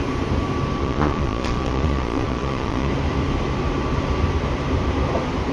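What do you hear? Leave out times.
Seibu 6000 series electric train running, heard from inside the car near its line breaker.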